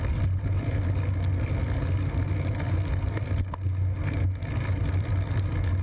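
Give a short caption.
Steady, loud low rumble of a bicycle rolling over wet pavement, picked up by a seat-post-mounted GoPro Hero 2: road vibration and wind buffeting the camera, with no breaks.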